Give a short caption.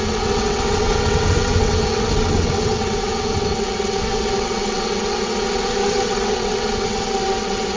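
Multirotor drone's electric motors and propellers whining steadily, heard from the camera mounted on the craft, the pitch wavering slightly as the throttle shifts.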